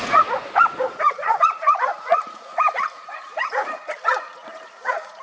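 Hunting dogs yelping and barking in quick, overlapping volleys, giving tongue as they chase wild boar on a driven hunt. A short rush of noise comes right at the start.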